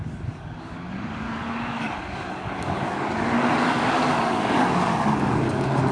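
Seat Leon Cupra's turbocharged four-cylinder engine driven hard through a slalom. The revs rise and fall several times between the cones, then drop lower about two-thirds through as the car lifts off for a turn. It grows louder as the car approaches and passes close by.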